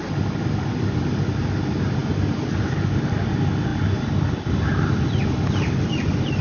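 A steady low rumble throughout. From about four and a half seconds in, a bird calls over it in a quick series of short, downward-sliding chirps, about two or three a second.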